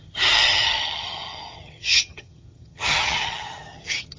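A young man sighs heavily twice. Each sigh is a long, noisy breath out that fades away and ends with a brief sharp sound. They are sighs of sadness from someone whose heart is heavy.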